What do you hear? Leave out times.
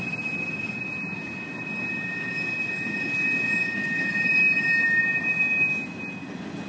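Norfolk Southern covered hopper cars rolling past with a steady low rumble.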